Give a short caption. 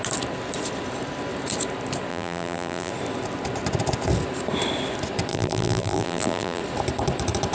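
Hot soldering iron tip scraping along a memory RAM stick's edge connector, the gold contact fingers snapping loose in irregular sharp clicks and scratches as the heat frees them from the board, with small gold flakes dropping onto cardboard.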